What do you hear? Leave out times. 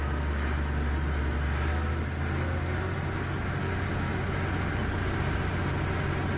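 Allis-Chalmers 190 XT Series 3 tractor engine running steadily as the tractor drives along, heard from inside its enclosed metal cab.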